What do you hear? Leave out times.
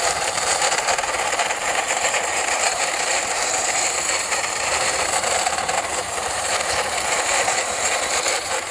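A heavy truck engine running steadily without a break, an engine sound laid over the hand-pushed toy dump truck; it starts and cuts off abruptly.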